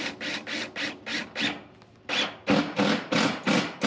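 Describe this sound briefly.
A fastener being driven through a ribbed steel siding panel into the wood framing.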